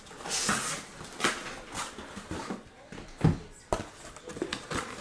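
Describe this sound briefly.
A taped cardboard shipping box being opened and handled by hand on a table: a run of knocks, scrapes and rustles of cardboard.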